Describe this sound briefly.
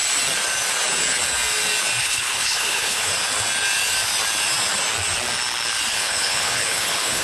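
Angle grinder with a thin cutting disc cutting into a clothes iron's metal soleplate to make room for a larger heating element: loud grinding over the motor's steady whine.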